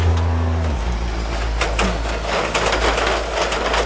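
Vehicle engine running with a steady hum that drops in pitch about a second in, settling into a lower rumble with light clicking and rattling.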